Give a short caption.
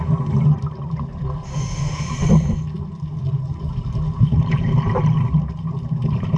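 Scuba diver breathing through a regulator, recorded underwater.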